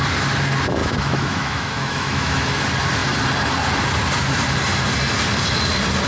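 Freight train of centerbeam flatcars loaded with lumber rolling past: a steady rumble of steel wheels on the rails, with one short sharp knock about half a second in.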